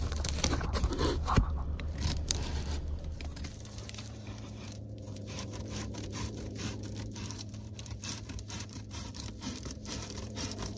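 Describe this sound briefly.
Scissors snipping through Reflectix foil bubble insulation: a long run of short crinkly cuts, with the foil rustling and crunching.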